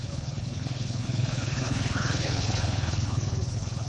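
A motorcycle engine running, a low pulsing rumble that grows louder towards the middle and eases off near the end, as if passing by.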